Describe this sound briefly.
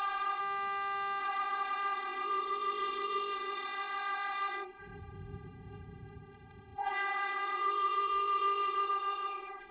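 Locomotive horn sounding three long steady blasts, the last one shorter, with the train's running rumble between them; the horn is warning cattle off the track ahead.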